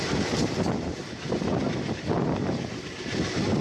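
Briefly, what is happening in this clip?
Wind buffeting a microphone held outside a moving passenger train, in uneven gusts over the train's running noise on the track.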